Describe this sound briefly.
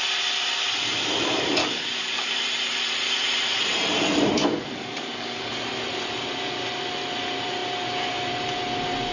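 Okuma 2SP-150HM twin-spindle CNC lathe powered up and idling, giving a steady hum with a constant whine and a hiss.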